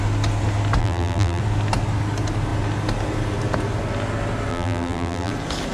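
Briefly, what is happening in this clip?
Footsteps climbing outdoor stairs over a steady low hum.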